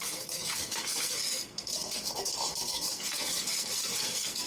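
Wire whisk beating a thin flour-and-water slurry in a stainless steel mixing bowl: quick, rhythmic clinking and scraping of the wires against the metal, which cuts off near the end.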